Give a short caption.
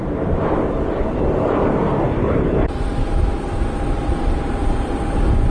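Jet airliner engines running at takeoff power as the plane rolls down the runway, a loud rushing rumble.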